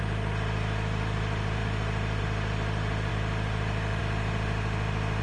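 Antique John Deere 410 backhoe's engine idling steadily, left running to warm up, charge the battery and loosen up after sitting unused for about a month and a half.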